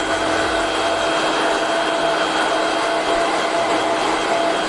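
Handheld hair dryer running steadily: rushing air with a steady motor whine.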